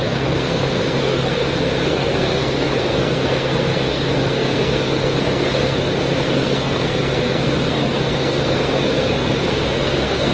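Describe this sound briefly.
X-Air Hanuman light aircraft's engine and propeller droning steadily at a constant pitch in flight, heard from inside the cockpit.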